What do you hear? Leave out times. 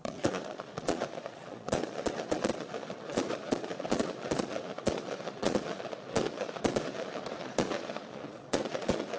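Fireworks display: a rapid, nearly continuous string of sharp bangs and crackles from aerial shells bursting overhead.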